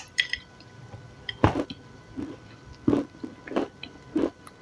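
Close-miked chewing and biting of soaked grey clay: a string of short wet mouth sounds, roughly one every half second, picked up on a lapel microphone.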